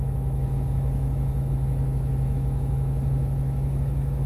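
Engine and propeller of a light single-engine aircraft running steadily in flight, heard from inside the cockpit as a loud, even low hum that does not change.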